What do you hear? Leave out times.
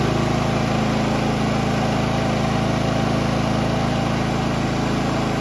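Woodland Mills HM130 MAX portable bandsaw mill running steadily under load: its gas engine drives the band blade as it cuts lengthwise through a log.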